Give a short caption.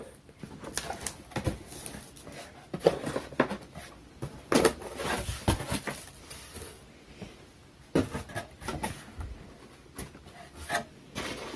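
Cardboard box being opened and unpacked by hand: irregular rustling, scraping and clicking of cardboard flaps and packaging.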